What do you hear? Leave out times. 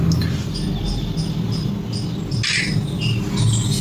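Potli samosas deep-frying in ghee on a low flame, quiet.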